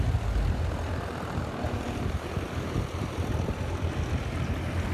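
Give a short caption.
Floodwater rushing and splashing along the side of a bus as it drives through a flooded street, over the bus engine's low steady drone.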